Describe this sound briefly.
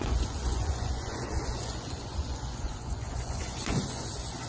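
Garden hose pistol-grip spray nozzle hissing steadily, its water pattering onto a flower bed and the base of a brick wall, with a low rumble of wind on the microphone and a couple of faint ticks.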